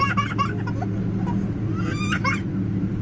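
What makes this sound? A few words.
child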